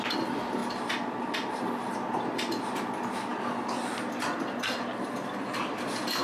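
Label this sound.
rats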